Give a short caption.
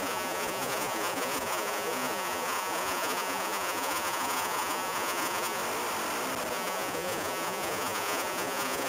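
Suzuki motocross bike's engine revving up and falling back again and again as it is ridden hard around a dirt track, close to an on-board camera microphone. The recording is overloaded, with a constant rushing noise under the engine.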